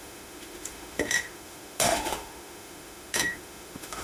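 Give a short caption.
A chef's knife chopping vegetables on a wooden cutting board.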